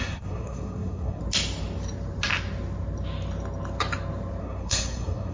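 A few sharp separate clicks as thin strips of scored glass are snapped off with glass-breaking pliers, trimming a diamond into a hexagon.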